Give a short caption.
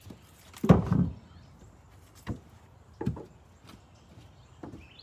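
Irregular knocks and thumps.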